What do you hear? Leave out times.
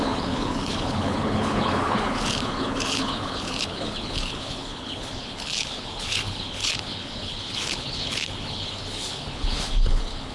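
Straight razor scraping through lathered beard stubble in a run of short, crisp, irregular strokes.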